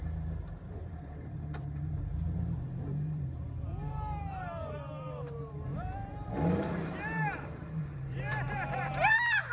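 Off-road Jeep's engine running low and steady as it climbs a steep rock ledge, heeling over toward a rollover and recovering. From about three and a half seconds in, onlookers shout and call out, loudest near the end.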